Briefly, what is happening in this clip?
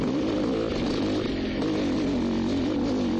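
Dirt bike engine running loud, its pitch rising and falling continuously as the throttle is worked, with a few sharp knocks from the bike over rough ground.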